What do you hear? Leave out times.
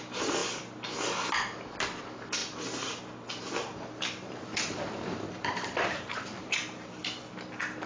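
Close-miked chewing and mouth noises from a person eating, in irregular bursts, with a few sharp clicks of chopsticks against a metal tray.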